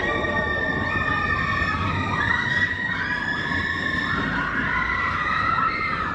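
Roller coaster riders screaming: several overlapping long, high screams over the steady rumble of the coaster train running on its track.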